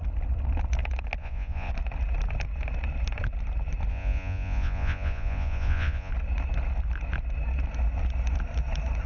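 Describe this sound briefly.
Wind buffeting the microphone of a camera mounted on a mountain bike during a fast downhill run on a dirt trail, with tyres rolling over dirt and the bike rattling and knocking over the bumps.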